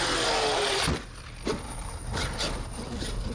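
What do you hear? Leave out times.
Large 8S brushless RC monster truck driven in three bursts, its motor whine rising and falling with the throttle, with a few sharp knocks from hitting the ramp and landing.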